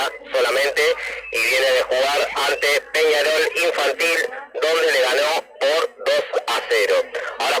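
Speech only: a male commentator talking steadily in Spanish, in a radio-broadcast style.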